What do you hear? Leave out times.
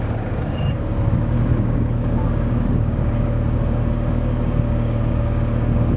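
Vehicle engine idling steadily, a continuous low hum with a steady drone above it.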